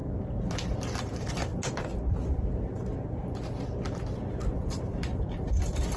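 Small plastic snack wrappers being handled and opened: a few short crinkles, with one sharp snap about one and a half seconds in.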